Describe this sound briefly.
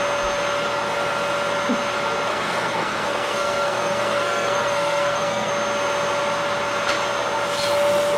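Vacuum cleaner running steadily through its hose and brush attachment as the brush is drawn over a cat's fur, with a constant whine over the rush of air.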